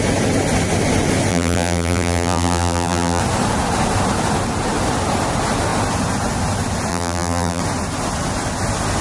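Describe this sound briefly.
Steady drone of aircraft engines and rushing air, heard from inside an aircraft in flight.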